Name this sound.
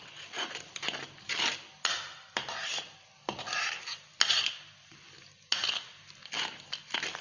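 spatula stirring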